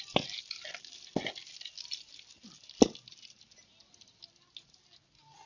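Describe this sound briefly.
Spices and chillies sizzling and crackling in hot oil in a pan for a tempering.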